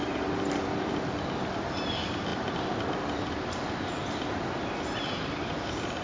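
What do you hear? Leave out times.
Steady rumble of city traffic, with short, high bird chip calls scattered through it.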